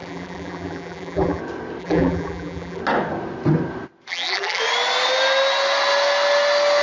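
Hand-held router: a few short knocks as it is handled against the template, then about four seconds in its motor starts, spinning up with a rising whine that settles into steady high-speed running.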